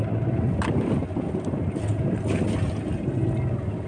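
Fishing boat's outboard engine running steadily with a low drone, under the rush of wind and choppy water.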